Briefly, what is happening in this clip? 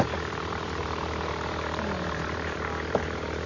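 Steady motor hum with water bubbling from aerator hoses in tanks of live crabs and lobsters.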